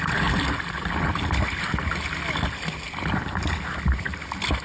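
Sea water splashing and slapping against the bow of a Perception Essence 17 sea kayak as it is paddled through choppy water. The sound comes in irregular splashes and low thumps, the loudest about four seconds in.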